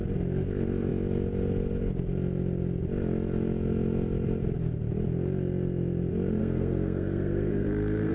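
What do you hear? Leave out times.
Yamaha Jupiter MX single-cylinder four-stroke engine, bored up to 177 cc with a 62 mm piston, running under way.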